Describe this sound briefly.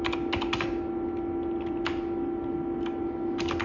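Keystrokes on the Dolch PAC 60's keyboard, typed in short bursts as a command is entered and the output paged.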